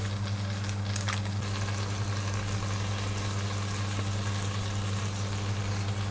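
Crushed garlic cloves frying in melted butter in a pot, a steady sizzle, with a steady low hum underneath and one faint click about a second in.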